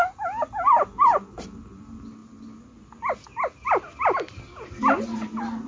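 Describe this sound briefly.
Young dachshund puppies squeaking and whimpering: bouts of short, high cries that swoop up and down in pitch, broken by short quiet gaps.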